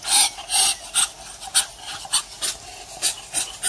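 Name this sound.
duck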